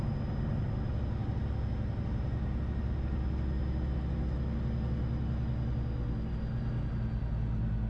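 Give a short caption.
Freightliner Classic XL semi truck's Detroit Diesel 12.7 engine running steadily under way, heard from inside the cab.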